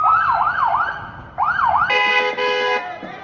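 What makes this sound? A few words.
siren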